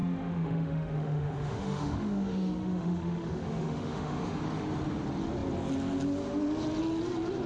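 GT race car engine heard from onboard. Its note falls as the car slows, stepping up at downshifts in the first three seconds, then climbs steadily as it accelerates.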